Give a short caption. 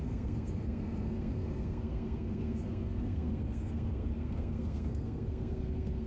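Airbus A380 cabin noise in the climb after take-off: a steady engine drone and rush of air with a constant low hum.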